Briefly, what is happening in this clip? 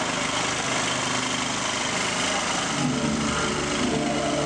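An engine running steadily at close range, with a dense, even noise over it.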